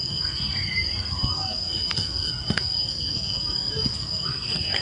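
Night insects trilling in a steady, high, unbroken tone, with a few faint short chirps and soft clicks over it.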